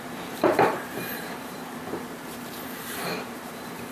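Hands folding a flour tortilla on a plate: soft rubbing and handling, with one sharp knock against the plate a little under a second in.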